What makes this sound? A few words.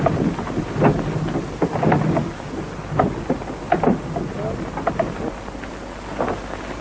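scuffle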